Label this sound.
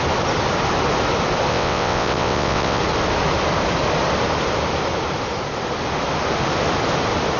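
river water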